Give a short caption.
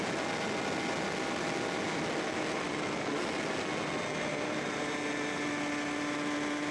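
Honda RS125 two-stroke single-cylinder racing engine running hard at speed, heard from onboard over a strong rush of wind.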